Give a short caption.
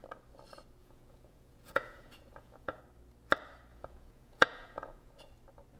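Chef's knife thinly slicing peeled garlic cloves on a wooden cutting board.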